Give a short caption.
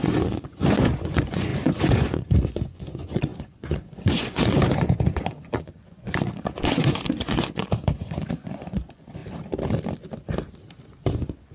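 Plastic K'NEX rods and connectors clattering, knocking and scraping as two hand-driven K'NEX battlebots crash into each other on cardboard.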